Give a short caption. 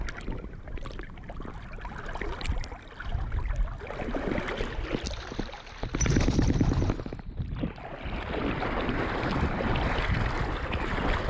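A golden retriever swimming: water sloshing and splashing around its body and the back-mounted GoPro as it paddles, in an uneven run of small splashes.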